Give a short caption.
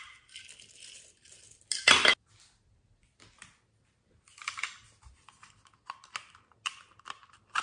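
Small plastic containers being opened and tipped into a glass dish.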